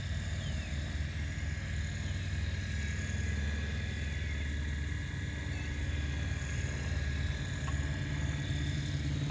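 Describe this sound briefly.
Radio-controlled Cat excavator running with a steady low mechanical hum and a thin high whine as it works its boom and bucket.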